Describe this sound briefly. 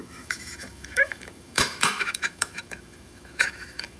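Sharp clicks and knocks as a can of canned coffee is handled and its pull tab opened.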